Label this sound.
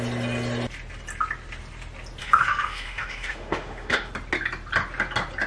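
water dispenser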